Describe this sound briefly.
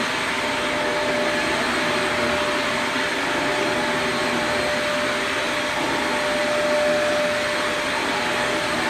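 2001 Fantom Wildcat upright vacuum cleaner running with its brush roll on carpet: a steady motor whine.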